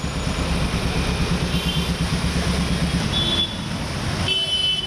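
Motor traffic driving through a flooded street: motorcycle and heavy-vehicle engines running with a low rumble that drops away about three and a half seconds in, and short horn toots, the clearest near the end.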